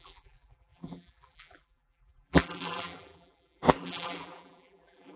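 Two 28-gauge shotgun shots a little over a second apart, each trailing off in a short echo.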